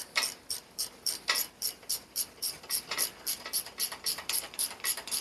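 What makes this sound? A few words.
ratchet wrench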